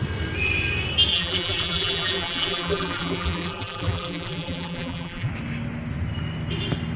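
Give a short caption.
Steady low background rumble like distant road traffic, with a few short clicks.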